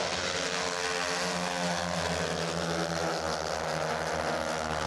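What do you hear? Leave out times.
A pack of four speedway bikes, each with a 500 cc single-cylinder methanol engine, racing at full throttle, their mixed engine notes rising and falling in pitch as they pass and go into the bend.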